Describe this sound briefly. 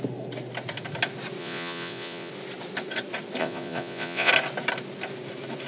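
Small metallic clicks and clinks of hand and tool working the battery clamp and terminal on an old tractor as the battery is unfastened, over a faint steady hum.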